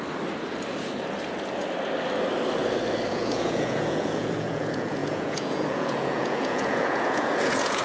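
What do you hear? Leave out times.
Wind and road noise of riding a bicycle.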